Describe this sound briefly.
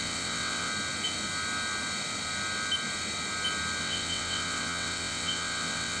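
The 30 hp geared CAT 50 spindle of a Haas VF5 vertical machining center, running steadily at about 3000 RPM with a whine of several tones and a few faint ticks.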